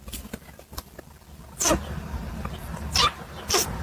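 Three short, sharp kiss sounds made close to the microphone, a little under two seconds in, at about three seconds and just before the end.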